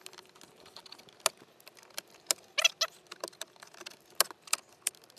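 Plastic clicks and snaps as a plastic pry tool works under a truck's dashboard speaker cover and its retaining clips pop loose: a run of irregular sharp clicks, the loudest about a second and a half, two and a half and four seconds in.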